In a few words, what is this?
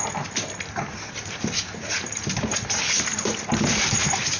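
puppy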